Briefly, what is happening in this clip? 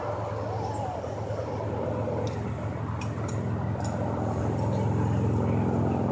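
Zip line trolley running along the steel cable.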